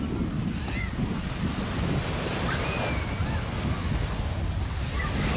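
Surf washing on a sandy beach, with wind buffeting the microphone as a steady low rumble.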